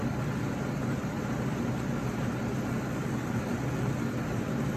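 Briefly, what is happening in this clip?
Steady low mechanical hum with an even hiss over it.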